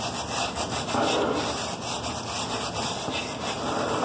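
A hand rubbing over a freshly shaved scalp, the short stubble brushing under the palm in repeated, uneven strokes.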